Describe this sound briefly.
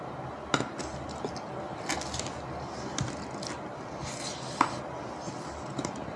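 Crisp fried samosa pastry being torn apart by hand and chewed.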